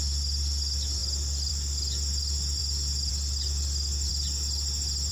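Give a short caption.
Field insect chorus: a steady high-pitched trilling of crickets, pulsing evenly, over a low steady rumble.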